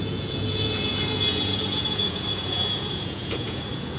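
A long, high-pitched squeal begins about half a second in and fades away near the end, over a steady low rumble.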